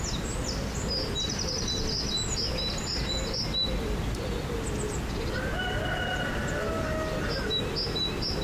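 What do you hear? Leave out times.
Garden birdsong.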